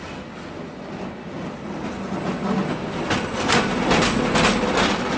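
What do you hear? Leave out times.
Gondola cabin and haul rope running over a lift tower's sheave wheels: a rolling rumble that builds.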